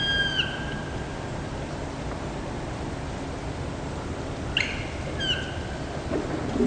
Vyžuonos, Lithuania, black woodpecker
the clearings...lonely black woodpecker